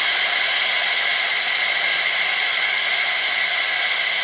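Steady hiss of steam from a homemade steam motorcycle's engine and boiler, with the engine under full boiler pressure (about 16 atmospheres) and held stalled against a tether during a static pull test.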